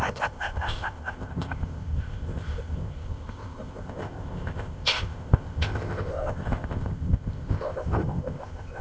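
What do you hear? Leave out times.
Alpine mountain coaster sled running along its steel tube rails: a loud, continuous low rumble of the wheels with scattered clattering knocks. The rider's voice is heard at times.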